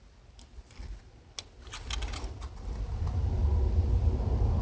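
Small scissors snipping paper a few times in short separate cuts, trimming the edges of a paper snowflake. A low rumble builds from about two seconds in.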